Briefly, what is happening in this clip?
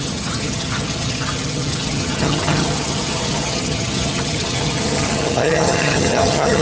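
Water running from the taps of stainless-steel surgical scrub sinks as surgeons wash, a steady hiss.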